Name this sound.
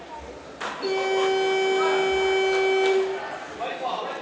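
scoreboard horn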